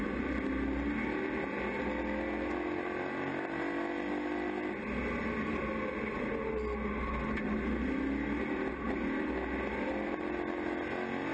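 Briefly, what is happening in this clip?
Race truck's engine heard from inside the cab, running hard.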